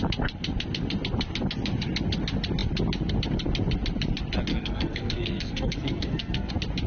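Small boat's engine running steadily with an even, rapid knocking of about six beats a second, over a low rushing of water and wind.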